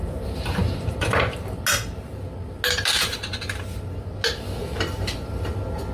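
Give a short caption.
Metal spoon clinking against a glass sauce jar and a stainless-steel bowl as oyster sauce is spooned out.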